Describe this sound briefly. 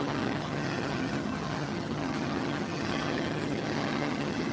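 Double-stack intermodal well cars of a BNSF freight train rolling past: a loud, steady rumble and rattle of steel wheels on the rails, with repeated clicks as the wheels cross the rail joints.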